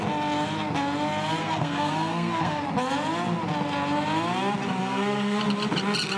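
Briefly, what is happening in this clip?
Nissan 370Z drag car doing a burnout, its engine revving with the pitch wavering up and down as the rear tyres spin.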